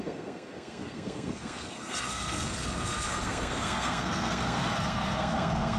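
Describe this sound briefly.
Cessna Citation Sovereign's twin turbofan engines at high power.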